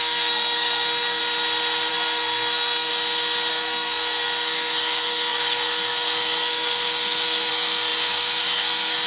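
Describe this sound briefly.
Bosch PMR 500 trim router cutting the saddle slot in an acoustic guitar's bridge, running together with a shop vacuum drawing off the dust: a loud, steady high whine over a rushing hiss.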